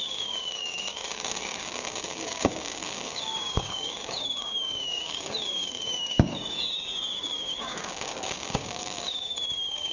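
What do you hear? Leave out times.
Fireworks display: about five sharp bangs of bursting shells over a steady crackle of burning stars. Many high whistles dip in pitch and overlap throughout.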